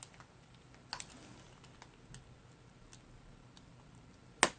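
A few faint clicks and taps of small plastic parts as a ribbon cable connector is pressed into place in a tablet's screen assembly, with one sharper click near the end.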